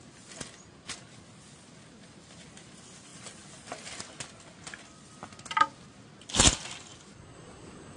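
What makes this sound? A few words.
woodworking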